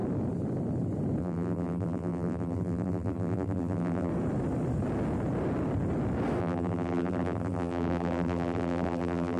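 Steady wind rush on the microphone of a moving motorcycle, with the bike's engine and road noise mixed in underneath.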